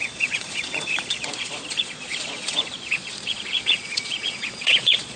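Ducklings peeping: a steady scatter of short, high chirps from several birds, several a second, with the loudest couple of peeps about five seconds in.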